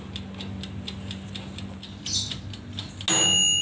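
Sharp toaster oven's wind-up mechanical timer ticking about four times a second. About three seconds in, its bell rings once with a single sustained ding that slowly fades, marking the end of the set time.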